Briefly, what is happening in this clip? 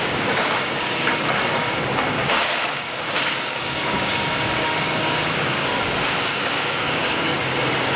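A heavy Caterpillar machine running steadily while wood and debris crack and crash again and again as a house is torn down.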